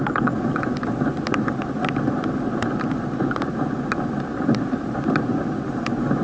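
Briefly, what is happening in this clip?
Rain hitting an action camera's sealed waterproof plastic housing: many irregular sharp taps from raindrops over a steady, muffled rain hiss, dulled by the case.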